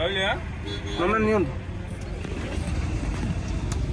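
A person's voice calling out twice in short phrases that rise and fall in pitch, over the steady low rumble of a car and street traffic.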